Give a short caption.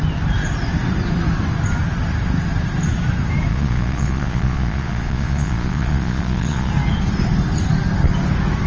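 Park birds calling.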